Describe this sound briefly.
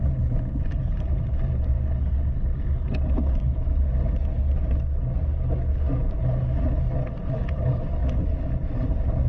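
Steady low rumble of wind and riding noise on a GoPro carried on a mountain bike at speed, with scattered clicks and rattles from bumps in the trail.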